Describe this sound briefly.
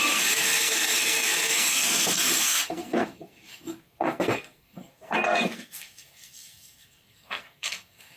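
Cordless drill boring a hole through a wooden vice jaw.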